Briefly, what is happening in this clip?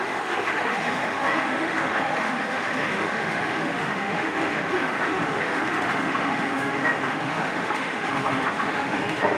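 Water running steadily into a ceramic squat-toilet pan and its P-trap, washing out cement debris that blocks the trap, with a few faint clicks from work inside the outlet.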